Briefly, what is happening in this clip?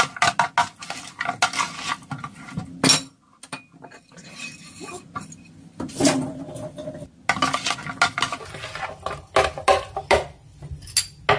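Metal spoons tossing a beef salad in a clear bowl, clinking and scraping against the bowl in several irregular bursts.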